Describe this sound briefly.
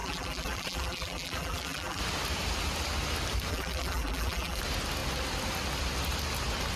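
Heavy rain falling in a forest, with many separate drops ticking close by over a steady hiss.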